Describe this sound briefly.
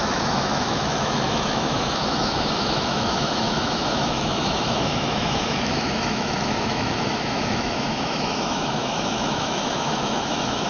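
Handheld butane blowtorch burning steadily with a continuous rushing hiss as its flame is held on a lump of sulfur to ignite it.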